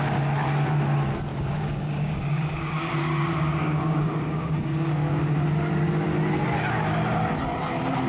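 Several small race car engines running together as the field laps a short oval, their notes rising and falling as the cars accelerate and lift around the bends.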